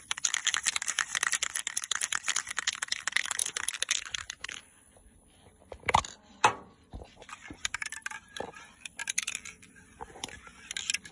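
Aerosol spray paint can spraying with a crackly hiss for about five seconds, then stopping; scattered clicks and knocks of handling follow, with two sharper knocks a little past the middle.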